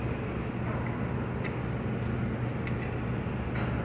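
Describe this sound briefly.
Gloved hand working moly grease into a front drive axle's hub splines, mostly quiet handling over a steady low hum.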